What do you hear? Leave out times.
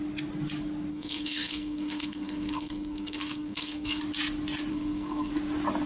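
Small metallic clicks and scrapes as a steel barrel and knurled nut are threaded onto a soldering iron handle.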